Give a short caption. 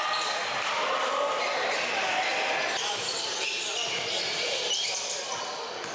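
Live basketball game sound in a large gym: a basketball bouncing on the hardwood floor, with indistinct voices of players and people on the sidelines calling out throughout.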